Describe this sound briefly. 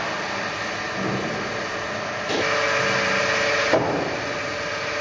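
Steady machine hum with a held whine.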